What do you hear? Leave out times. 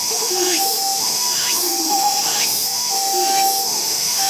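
A summer insect chorus.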